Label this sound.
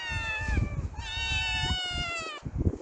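kitten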